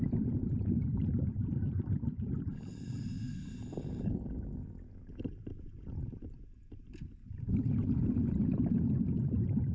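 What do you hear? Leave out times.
A scuba diver breathing underwater through a regulator, about four breath cycles.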